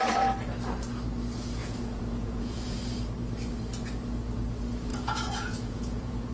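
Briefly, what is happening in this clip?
Metal clinks and scrapes as drained canned tuna is worked out of the can into a mixing bowl of cooked noodles.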